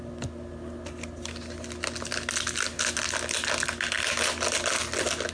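Crinkling and tearing of a trading-card pack wrapper as it is peeled open by hand, a dense run of crackles starting about a second in.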